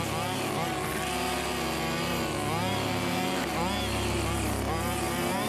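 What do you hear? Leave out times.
Stihl FS string trimmer running, its engine speed rising and falling repeatedly as the line cuts grass along an edge.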